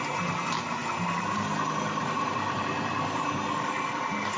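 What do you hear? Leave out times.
Electric meat grinder running steadily as chocolate-dipped ice cream cones are fed through it and ground, with a few sharp cracks.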